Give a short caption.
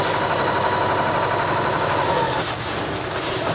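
Volvo Penta MD2B two-cylinder saltwater-cooled marine diesel running steadily with a clattering beat. A higher whine that wavers.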